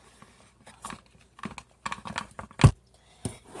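Plastic utensil clicking and scraping against a plastic tub as a slime mixture is stirred, in scattered light knocks, with one louder knock a little under three seconds in.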